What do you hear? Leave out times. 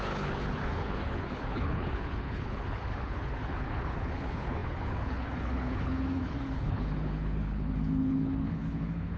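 Steady city road traffic, with cars passing.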